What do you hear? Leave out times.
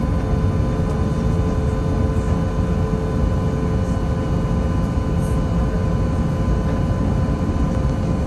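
Airbus A380-841's four Rolls-Royce Trent 900 engines heard from inside the cabin: a deep, steady rumble with several steady whining tones above it, easing slightly in loudness.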